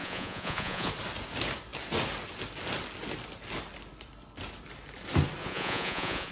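Plastic packaging bags crinkling and rustling irregularly as they are handled, with one soft thump just before five and a half seconds in.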